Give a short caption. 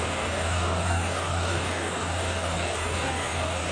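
850 hp Albach Diamant 2000 drum wood chipper running at full load, chipping logs and blowing the chips out through its discharge chute. It makes a loud, steady deep drone with a constant high whine over it.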